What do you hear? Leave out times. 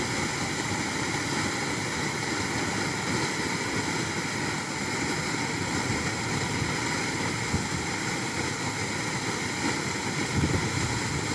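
Bada Peacock fan fountain firework spraying sparks from several nozzles.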